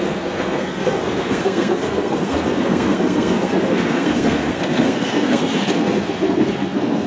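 Autorack and tank cars of a CN manifest freight train rolling past at trackside: a steady rumble and rattle of steel wheels on rail, cutting off suddenly near the end.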